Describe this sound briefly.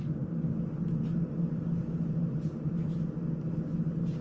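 A steady low hum runs throughout under scattered light clicks and taps of hands, tools and small parts being handled during soldering work on a small drone.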